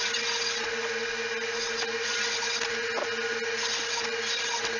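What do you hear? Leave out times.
Ridgid R4520 table saw rip-cutting plywood sheets, its blade running through the wood with a steady whine and rapid high ticking.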